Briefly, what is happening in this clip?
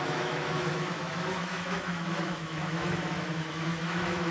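Hexacopter's six electric motors and propellers giving a steady buzzing hum as it descends, over the rushing of strong wind.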